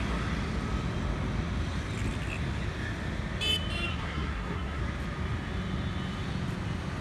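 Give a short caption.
Steady road traffic noise.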